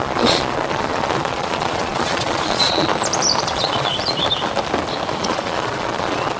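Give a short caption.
Heavy rain falling steadily on a fishing umbrella and the lake.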